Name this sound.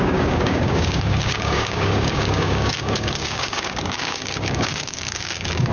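paper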